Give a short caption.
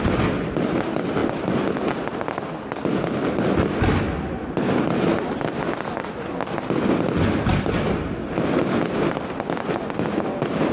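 Aerial fireworks display.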